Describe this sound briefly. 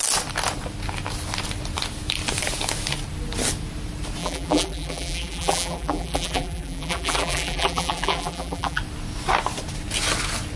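Plastic shrink wrap being torn open and pulled off a boxed Blu-ray set.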